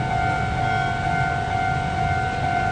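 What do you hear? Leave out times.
Taiwan Railways EMU700 electric commuter train passing over a level crossing, its wheels clacking over the rail joints in repeated groups of knocks over a rumble. The crossing's warning bell rings continuously on top.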